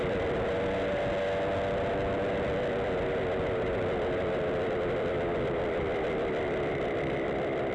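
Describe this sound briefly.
Small two-stroke Go-ped scooter engines running while riding, their pitches weaving up and down over a loud, steady rush of noise.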